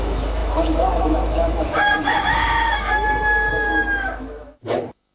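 A rooster crowing once, a single long call of about two seconds that falls away at the end, over street background noise with a low hum. A brief burst of noise follows just before the sound cuts off.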